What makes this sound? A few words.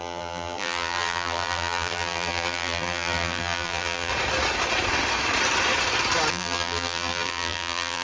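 floor jack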